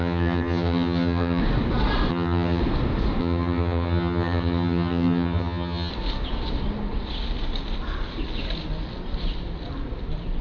Dounan Station, 雲林縣斗南鎮南昌里 - At the station platform
At the station platform, Train arrives and leaves, Station information broadcast